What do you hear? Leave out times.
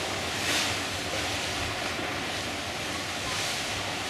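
Sea water rushing and splashing along the hull of a moving cruise ship, with wind buffeting the microphone.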